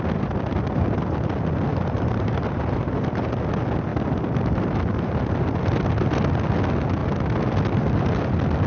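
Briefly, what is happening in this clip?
Steady rushing wind noise buffeting the phone's microphone, with no pauses or changes.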